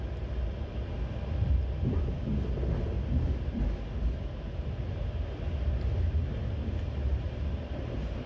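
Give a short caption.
Taipei Metro C321 steel-wheel train running, heard from inside the passenger car: a steady low rumble of wheels on rails.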